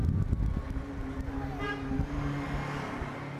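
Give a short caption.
Riding a 2008 Bajaj Platino 100 motorcycle, its small single-cylinder four-stroke engine running under a steady rush of wind on the microphone.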